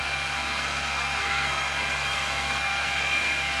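A fire engine's water pump running steadily, a constant mechanical drone with a thin high whine over it.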